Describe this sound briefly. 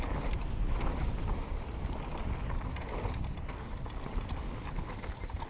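Mountain bike rolling fast down a dry dirt trail: tyre noise and wind on the microphone make a steady low rumble, with scattered clicks and rattles from the bike.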